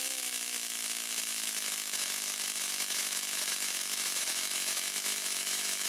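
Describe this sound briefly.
OS FS-48 Surpass four-stroke model glow engine running hard on a test stand.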